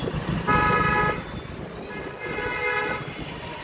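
A vehicle horn honking in two steady blasts of about a second each, the first about a second in and the second a little past the middle, over a continuous low rumble of engine and road noise.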